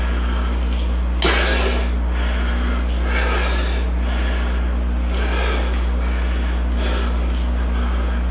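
A man's hard breathing during a set of dumbbell deadlifts, with a breath every second or two over a steady low hum. A single sharp click comes about one and a half seconds in.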